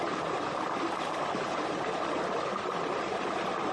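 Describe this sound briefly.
Water splashing in three short bursts.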